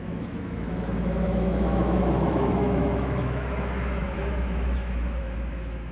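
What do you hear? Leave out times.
A motor vehicle passing by.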